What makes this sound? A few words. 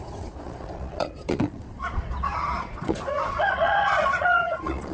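rooster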